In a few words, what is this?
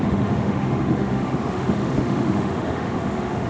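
bus engine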